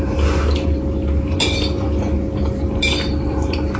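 Metal fork clinking and scraping against a plate while scooping up mac and cheese: faint, scattered clinks, the clearest two about a second and a half apart.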